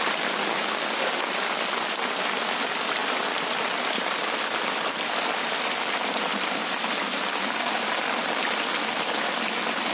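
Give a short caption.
Heavy rain pouring onto a flooded paved road, a steady, even hiss that holds without let-up.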